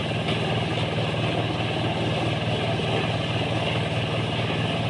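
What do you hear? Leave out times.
Kubota-engined corn sheller running steadily while ears of corn are fed in. A constant engine hum sits under the dense rattling rush of the threshing drum shelling the cobs.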